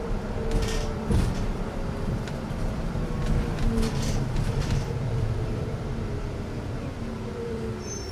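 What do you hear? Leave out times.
City bus heard from inside the cabin: a steady mechanical hum from the bus's running machinery, with scattered clicks and rattles.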